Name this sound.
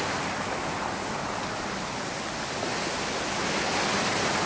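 rushing noise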